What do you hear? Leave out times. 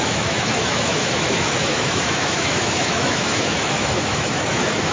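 Indoor whirlpool waterfall (the Rain Oculus): water swirling out of a ceiling bowl and falling as one thick column into a pool, with a steady, even rushing splash.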